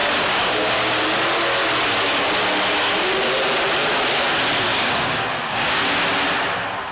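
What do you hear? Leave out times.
Grave Digger monster truck's supercharged V8 revving hard and very loud, its pitch rising and falling with the throttle.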